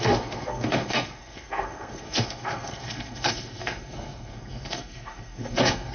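Gloved hands bending and handling a stiff insulated copper wire in a breaker panel: scattered clicks and light knocks, the sharpest near the start and about five and a half seconds in.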